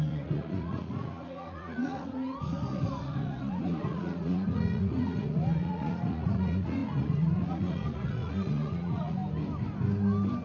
Parade - Parade 2010
Impression of the Parade, a anual 10 day theatre festival.
Zoom H2 recorder
12 July, 23:32